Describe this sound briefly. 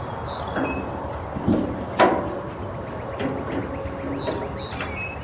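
Birds chirping, with a few light clicks and clinks from hands working on a small lawn tractor engine.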